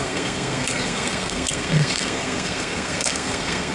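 A person eating ice cream off a spoon: a few faint, sharp clicks and smacks of spoon and mouth spread through, with a short hummed "mm" about two seconds in.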